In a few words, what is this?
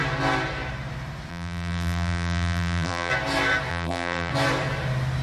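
train horn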